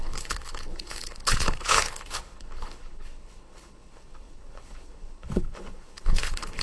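A foil trading-card pack wrapper being torn open and crinkled, with cards rustling and sliding between hands. The tearing and crinkling come in two louder bursts, about a second in and again near the end.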